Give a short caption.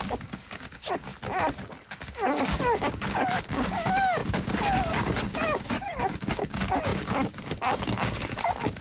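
Six-day-old Dalmatian puppies nursing from their mother, giving many short, wavering squeaks and whimpers one after another.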